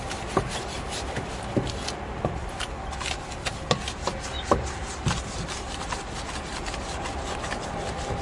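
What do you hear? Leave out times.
Wheel brush scrubbing a wet alloy car wheel: soft rubbing with scattered light clicks and knocks as the brush catches the rim and spokes, over a low steady hum.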